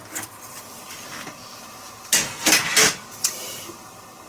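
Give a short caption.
Stopper plates being taken off a knitting machine's needle bed.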